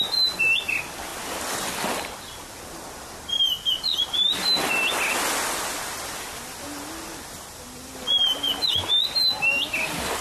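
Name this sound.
bird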